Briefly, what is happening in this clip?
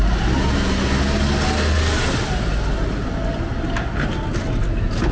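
A motor vehicle passing close by on a city street.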